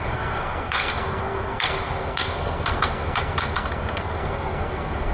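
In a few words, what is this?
clicks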